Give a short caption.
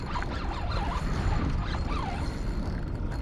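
A fishing reel working while a hooked fish pulls on the line: a mechanical whirring with faint squeals, over a steady rushing noise.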